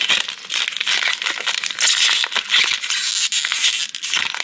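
Foil wrapper of a Panini Mosaic football card pack crinkling and tearing as it is ripped open by hand, a dense run of crackles throughout.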